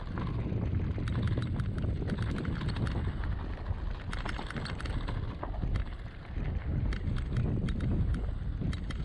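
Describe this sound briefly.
Mountain bike rolling down a rocky natural trail: tyres crunching over stones and gravel and the bike rattling with frequent sharp knocks, over a low rumble of wind on the microphone.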